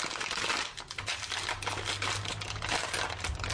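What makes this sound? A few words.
plastic wrapper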